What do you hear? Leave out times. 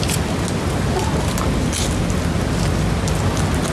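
Hens pecking at food on the ground: irregular sharp pecking clicks, with a few soft clucks.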